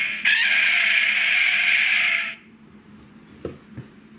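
Tomica talking Lightning McQueen toy car's built-in speaker playing its sound clip after its bonnet is pressed, with a short break about half a second in, then cutting off abruptly about two and a half seconds in. A couple of faint taps follow.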